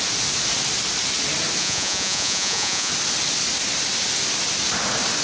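Heavy rain falling, a steady loud hiss.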